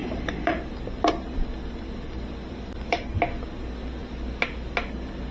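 A handful of light, sharp plastic clicks, spaced irregularly, as a portable jump starter is handled and the push buttons on its front panel are pressed.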